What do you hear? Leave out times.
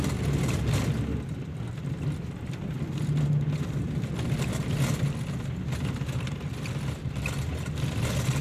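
Engine and road noise of a moving vehicle heard from inside the cabin: a steady low drone.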